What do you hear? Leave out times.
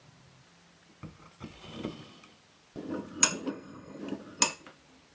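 Cast-iron bench vise worked by hand: a knock and some scraping.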